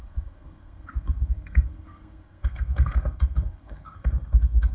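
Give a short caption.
Computer keyboard typing.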